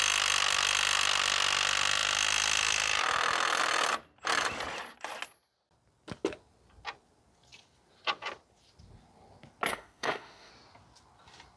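A power tool fitted with a 21 mm socket runs steadily for about four seconds, spinning out a brake caliper bolt, then stops. A scatter of short, light metallic clinks follows, the sharpest two about ten seconds in.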